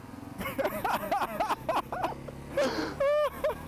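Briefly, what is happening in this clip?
Motorcycle engine running steadily while riding.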